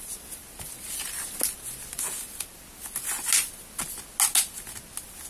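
Oracle cards being handled: a few faint slides and light clicks of card against card, the sharpest at about three and a half and four and a half seconds in.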